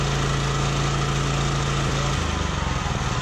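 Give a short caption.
Small propane-fuelled engine of a concrete floor edger running steadily at raised throttle, its centrifugal clutch engaged and the grinding plate spinning free with the machine tilted back.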